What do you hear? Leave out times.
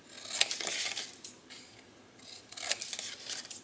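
Scissors snipping the corners off a scored sheet of paper.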